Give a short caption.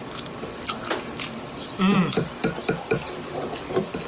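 Close-up mouth sounds of a person eating fried pork ribs and rice: chewing with a run of small wet clicks and smacks.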